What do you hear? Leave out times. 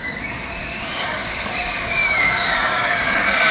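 Sensored brushless motor and drivetrain of an Arrma Felony RC car running on 8S, a high whine that glides up and down in pitch with the throttle and grows steadily louder as the car comes closer.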